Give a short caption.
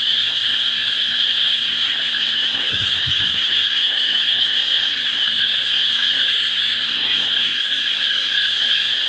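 A steady, high-pitched insect chorus droning without a break, with a few faint knocks and rustles underneath.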